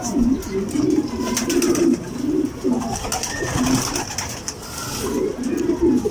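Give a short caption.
Racing pigeons cooing, one low throaty coo after another.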